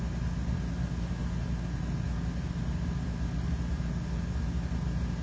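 A steady low background hum with a few faint steady tones above it, unchanging and without distinct events.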